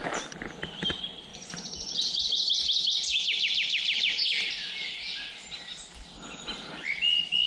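A songbird sings a fast run of short notes, each sliding downward, the whole run lasting about two and a half seconds; a few short repeated bird notes follow near the end. Footsteps crunch on a gravel track in the first second.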